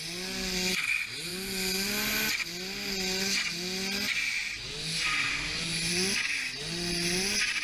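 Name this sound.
snowmobile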